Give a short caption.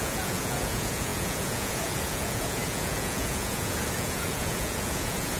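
Muddy floodwater rushing across a road in a fast torrent, a steady unbroken rush of water.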